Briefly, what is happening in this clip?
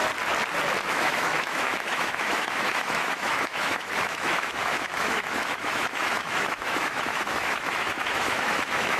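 Audience applauding, many hands clapping in a steady, dense ovation.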